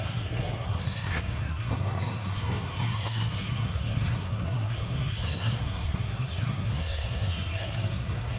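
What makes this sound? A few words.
bird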